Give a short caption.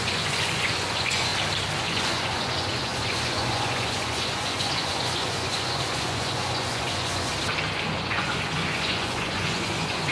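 Sliced onions sizzling in hot oil in a large steel pan.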